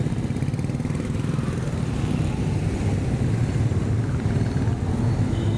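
Street traffic: small engines of auto-rickshaws and motorcycles running close by, making a steady low engine drone.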